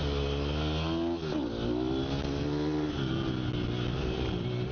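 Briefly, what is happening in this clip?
Pit bike's single-cylinder four-stroke engine, heard from a camera mounted on the bike, revving up and dropping back several times as the rider accelerates out of and brakes into tight corners.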